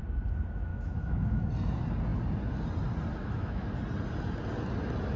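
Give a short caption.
New York City subway train arriving at the station: a low rumble of wheels on the rails that grows louder and fuller as it approaches.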